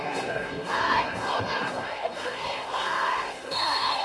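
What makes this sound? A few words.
crowd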